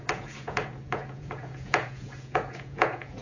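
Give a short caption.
Hand screwdrivers clicking and tapping on screws and metal fittings in the top of a speaker cabinet: a scatter of sharp clicks and knocks throughout.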